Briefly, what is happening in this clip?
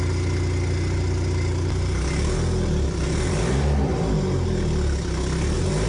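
Turbocharged Honda Civic engine, D15Z4 block with a D16Z6 SOHC VTEC head, running loud on its first start with the exhaust not fully connected.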